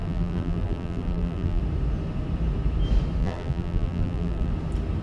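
Room tone: a steady low hum, with a couple of faint short rustles or clicks about three and a half and five seconds in.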